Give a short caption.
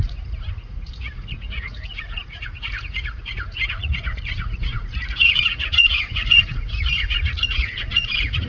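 A flock of small birds chattering and squawking busily together, in several loud spells, with low rumbling at times.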